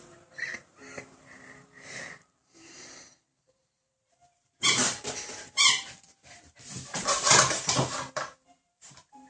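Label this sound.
dog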